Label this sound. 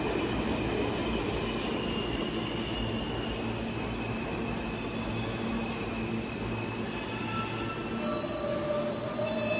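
subway train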